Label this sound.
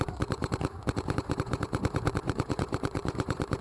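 paintball marker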